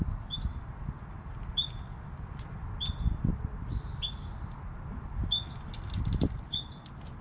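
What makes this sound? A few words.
animal call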